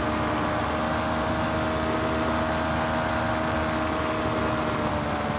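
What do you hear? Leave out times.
Powered paraglider (paramotor) engine and propeller running steadily in flight, a droning note with several overtones.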